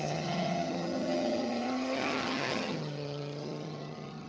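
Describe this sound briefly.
Off-road rally pickup truck's engine accelerating hard.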